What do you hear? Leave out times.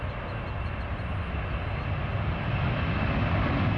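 A Boeing 747-400 freighter's four jet engines at takeoff power as it departs.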